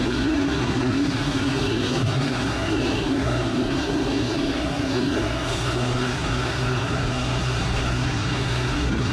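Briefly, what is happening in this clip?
Diesel engine of a Volvo tracked excavator running at a steady pitch under working load as it moves its bucket, its tone shifting slightly now and then.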